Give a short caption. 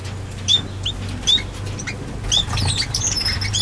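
Small aviary birds chirping and twittering: many short, repeated chirps from several birds at once, over a steady low hum.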